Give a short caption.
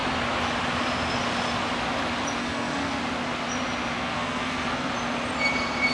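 Steady city traffic din rising from the streets below.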